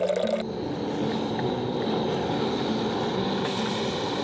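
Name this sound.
gas stove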